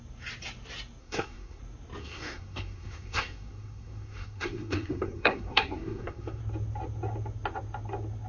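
Light metal clicks, taps and rubbing as differential spider gears and shims are worked into place in the carrier by hand, with a low steady hum underneath that grows a little louder about three seconds in.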